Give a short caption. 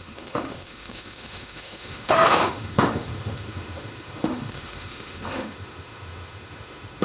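Small onions (shallots) sizzling in hot oil in a pan while a metal spoon scoops them out, with a few loud knocks of the spoon against the pan.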